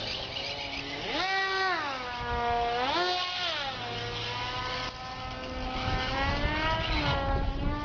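Electric motor and propeller of a small foam RC F-22 model jet in flight: a whine that climbs and drops back in pitch twice with the throttle, holds steady, then climbs again near the end. Wind rumbles on the microphone.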